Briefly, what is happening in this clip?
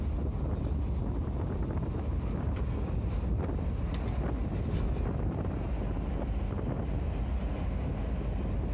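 Steady low road and engine rumble inside a vehicle's cabin while it drives at highway speed.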